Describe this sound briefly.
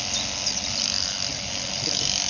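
Electric sheep-shearing handpiece running steadily, its cutter buzzing through a Shetland sheep's fleece.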